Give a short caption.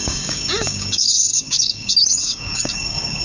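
Insects droning steadily at a high pitch.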